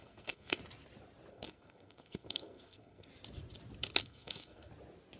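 Scissors snipping through folded paper: a series of short, irregular cuts, some a little louder than others, all faint.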